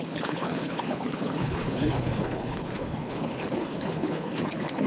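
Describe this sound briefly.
Water lapping and sloshing against a plastic sit-on-top kayak hull, with a few small clicks and taps scattered through it.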